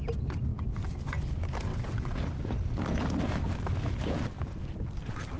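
Rustling and scuffing as a backpack and gear are handled on rocky ground, with two louder scuffs about two and a half and four seconds in, over a steady low rumble.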